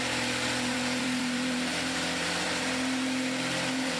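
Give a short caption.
Holden VS Commodore wagon's V6 engine held at steady high revs during a burnout, rear tyres spinning.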